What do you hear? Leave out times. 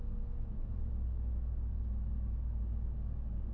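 City bus under way, heard from inside the passenger cabin: a steady engine rumble and road noise, with the engine note rising and falling a few times as it pulls and eases off.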